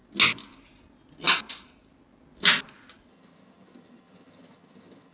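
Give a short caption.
Small magnetic balls clicking together as sheets of them are handled, bent and set down: sharp single clicks at irregular intervals, with a few short rattling clusters as the balls shift against each other.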